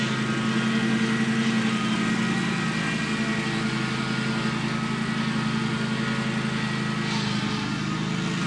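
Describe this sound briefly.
Riding lawn mower's engine running steadily at working speed while cutting thick, overgrown grass.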